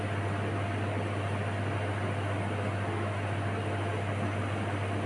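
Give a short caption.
Steady hum of running kitchen machinery: a strong low drone under an even hiss, with a faint steady tone above it.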